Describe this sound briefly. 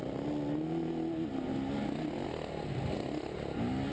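Dirt bike engine heard from on board the bike, revving up and falling back again and again as it accelerates, shifts and slows through the corners of a motocross track. The sound is muffled, with little treble.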